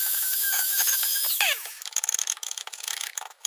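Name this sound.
angle grinder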